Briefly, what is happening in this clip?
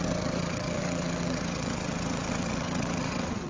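Small single-cylinder go-kart engine running with its rear wheel spinning free.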